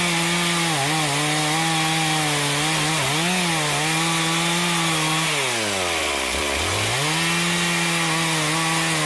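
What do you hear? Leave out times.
Two-stroke chainsaw cutting into a wooden stump, the engine held at high revs through each cut and dropping back toward idle between cuts a few times before revving up again.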